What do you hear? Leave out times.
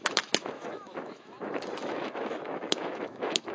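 Scattered rifle fire from bolt-action rifles shooting blanks.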